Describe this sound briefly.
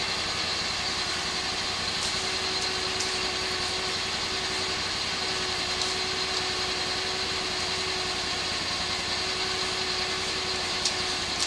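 Sewer hydro-jetter running steadily while jetting roots out of a sewer main: an even mechanical hum with a constant mid-pitched tone.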